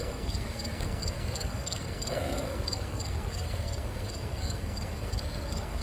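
Insects chirping in an even rhythm, about four high chirps a second, faint, over a low rumble.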